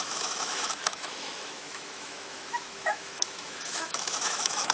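Two-week-old puppy giving a few short, faint squeaks, over rustling of fabric and small clicks.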